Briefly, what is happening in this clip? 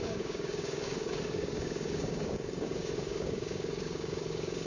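A two-wheeler's engine running steadily while riding through city traffic, with a couple of brief dips in level.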